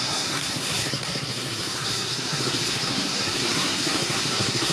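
A small engine running steadily with a rapid low pulse, growing louder near the end.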